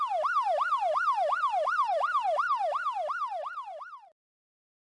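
Police car siren in a fast yelp, rising and falling about three times a second, which cuts off abruptly about four seconds in.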